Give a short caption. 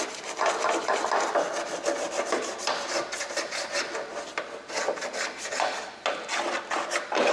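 Toothbrush bristles scrubbing the black grille inside a Ninja Foodi Max lid, which is wet with degreaser: a run of quick, irregular scraping strokes.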